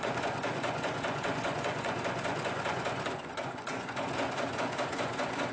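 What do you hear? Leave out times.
Hightex 733 extra-heavy-duty single-needle sewing machine with a long oscillating shuttle, stitching through several layers of thick polyester sling webbing. A few separate knocks as it starts.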